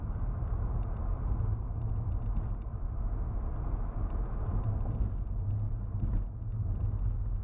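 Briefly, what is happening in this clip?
Volkswagen Saveiro pickup driving at road speed, heard from inside the cab: a steady rumble of engine, tyres and wind.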